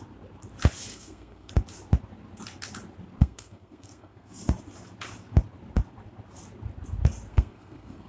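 Kittens scuffling and scampering on a hard floor: irregular sharp taps and short scratchy rustles.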